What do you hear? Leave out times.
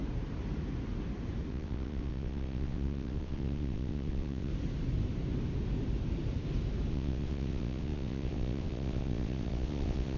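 Steady low rush of heavy ocean surf mixed with wind noise.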